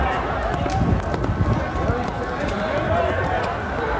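Footfalls of people running on pavement, a rapid scatter of sharp steps, with indistinct shouting voices of a crowd.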